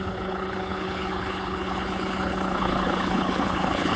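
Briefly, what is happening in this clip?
Unmanned remote-controlled crop-spraying helicopter flying while spraying pesticide, its engine and rotor running with a steady drone.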